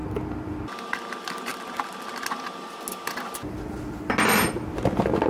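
Light clicks of a small wrench and loose nut as the control knob is taken off a welding helmet, then a short, loud clatter about four seconds in.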